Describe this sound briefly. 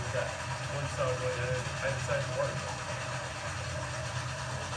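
Steady running noise of a reconstructed Roman water-wheel-powered marble saw, its saw frame driven back and forth just above the marble block and not cutting it. Faint voices can be heard in the background now and then.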